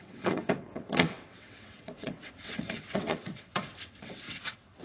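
Irregular clicks, knocks and rubbing of parts and tools being handled on the car, as a cover is worked off to reach the high-voltage parts. The sharpest knocks come in the first second or so, followed by lighter scattered clicks.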